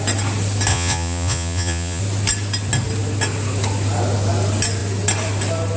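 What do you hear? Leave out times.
Metal spatulas scraping and clacking against a steel teppanyaki griddle as vegetables are stir-fried, over a steady sizzle.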